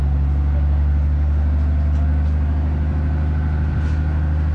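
Mobile crane's diesel engine running steadily as it hoists a steel girder, a loud, even low drone.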